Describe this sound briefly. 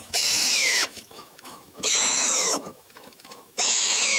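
Cordless drill run in short, faint bursts into a timber frame.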